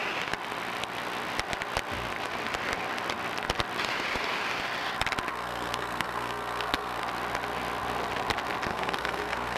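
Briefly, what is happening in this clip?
Underwater dive-site sound: a dense, steady crackle of clicks over a steady low machine hum.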